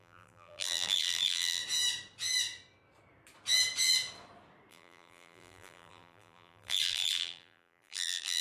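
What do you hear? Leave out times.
Ringneck parakeets squawking in repeated bouts of harsh, rapidly pulsing screeches, about seven bouts. Between them there are rustling and cage-handling noises.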